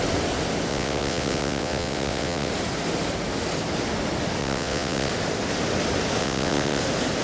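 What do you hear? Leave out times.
Steady rush of wind and water aboard a motor yacht under way, with a low engine hum underneath.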